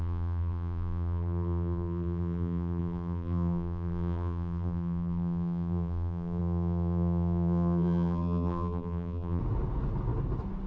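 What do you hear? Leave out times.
A car's engine and exhaust pulling through the gears.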